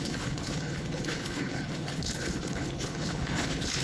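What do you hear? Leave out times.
Kitchen knife sawing through a kulich (Easter sweet bread), its crisp crust and sugar glaze crackling and crumbling as the slice is cut. The sound is quiet and scratchy.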